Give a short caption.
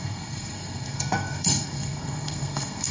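An egg being knocked against the rim of a ceramic plate to crack its shell.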